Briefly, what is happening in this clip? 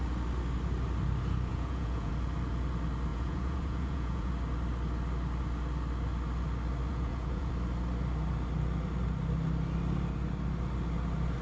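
A motor running steadily with a low rumble.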